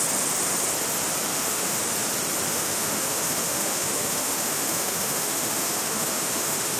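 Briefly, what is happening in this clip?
Steady rushing of a small river's fast riffle, its white water tumbling over stones.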